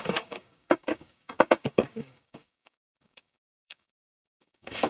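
A quick run of light clicks and taps from objects being handled, then near silence for the last couple of seconds.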